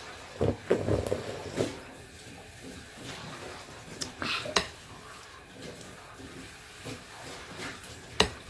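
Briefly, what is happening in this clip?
Eating from a glass bowl: a metal spoon clicking against the glass now and then.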